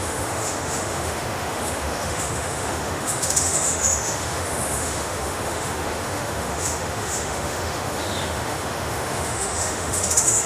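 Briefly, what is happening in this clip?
Outdoor forest ambience.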